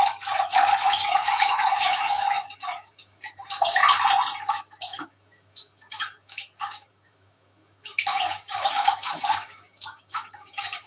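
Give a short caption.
Cat lapping water from a plastic bucket.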